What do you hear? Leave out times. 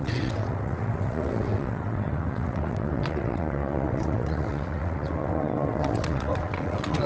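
Steady low rumble of distant freeway traffic, with a few sharp clicks scattered through it.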